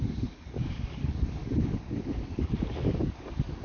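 Wind buffeting the microphone: an irregular, gusty low rumble with no steady tone.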